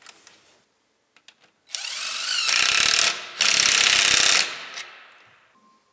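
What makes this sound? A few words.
cordless driver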